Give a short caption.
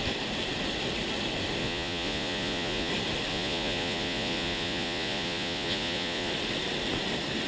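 Small waterfall, with thin streams of water falling and splashing over mossy rock, making a steady rush.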